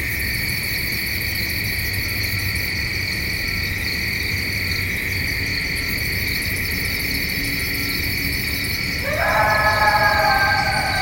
Edward G Bevan Fish and Wildlife Management Area, Millville, NJ, USA - distant coyote
A coyote soloed in the distance as I observed the Perseid meteor shower. (fostex fr-2le; at3032)